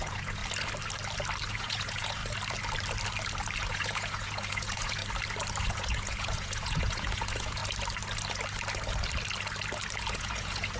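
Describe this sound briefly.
Water trickling and splashing steadily into a garden koi pond, over a steady low hum.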